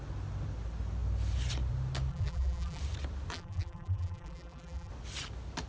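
Pokémon trading cards being flicked through by hand one at a time: a couple of soft sliding swishes and several light snaps of card stock against card, over a low handling rumble.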